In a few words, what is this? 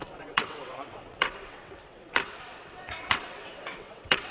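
boxing bell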